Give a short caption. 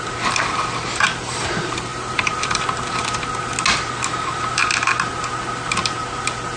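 Wire crimp connectors being pushed onto the terminals of a plastic control box: scattered small clicks and handling rustles.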